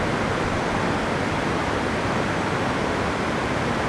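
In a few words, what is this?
kingfisher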